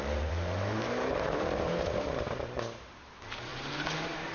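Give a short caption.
Mini Cooper S turbocharged four-cylinder engine and exhaust under hard acceleration. The pitch rises in several separate runs, each broken off as the revs drop between gears or off the throttle. A few sharp exhaust pops come on the overrun: misfires deliberately put back in by a software remap.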